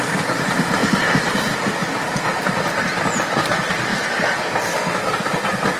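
Steam-hauled passenger train's coaches rolling past, wheels clicking steadily over the rail joints, with a faint hiss.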